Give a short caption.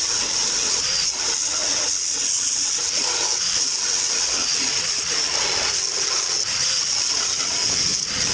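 Angle grinder with a flap disc grinding steel: a steady, loud, high-pitched hiss that runs without a break.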